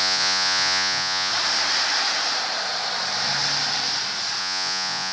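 A car driving past on a wet, slushy street: tyre hiss on the wet road over a low engine hum, easing off slightly as it moves away.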